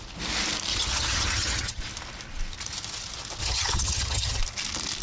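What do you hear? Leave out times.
Plastic adhesive backing strip crinkling as it is peeled off foam pipe insulation, with hands rubbing and pressing the foam closed around an air conditioner's refrigerant line. The crinkling comes and goes in stretches, with a few dull bumps.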